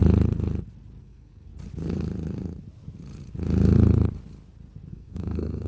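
Domestic orange tabby cat purring, the rumble swelling and fading four times with its breaths, alternately stronger and weaker. It cuts off just before the end.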